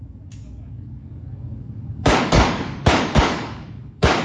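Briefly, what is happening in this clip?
Pistol shots fired in quick pairs.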